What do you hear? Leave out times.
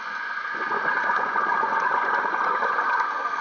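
Scuba diver breathing through a regulator underwater.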